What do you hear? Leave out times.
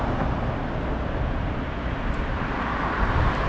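Steady vehicle noise: a low rumble under a rushing hiss, broken by three abrupt silent gaps.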